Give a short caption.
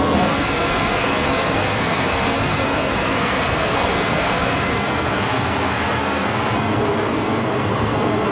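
Steady jet engine noise from aircraft running on a flight line: an even rushing noise with a faint high whine.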